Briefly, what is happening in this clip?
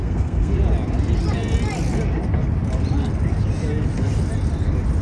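Outdoor ambience: a steady low rumble with indistinct, faraway voices of passers-by.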